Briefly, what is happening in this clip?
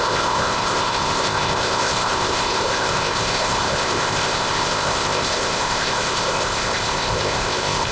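Steady rush of a small cascade splashing into a brook pool, with water running over rocks in the riffle below.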